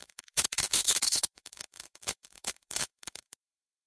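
A paper strip rustling and crinkling as it is wrapped around the arms of a bow-maker template: a dense burst of crackling about half a second in, then scattered light clicks and scrapes that stop shortly before the end.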